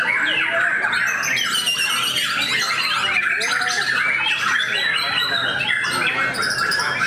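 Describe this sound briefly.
White-rumped shama singing a fast, varied run of whistles, trills and chatter. Other songbirds sing over it at the same time, making a dense, unbroken chorus.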